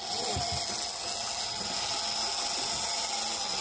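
Fishing reel's clicker buzzing steadily as line pays out: a big mako shark running with the bait.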